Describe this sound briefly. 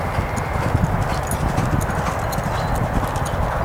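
Racehorses' hooves clip-clopping at a walk, irregular small knocks over a steady background rush.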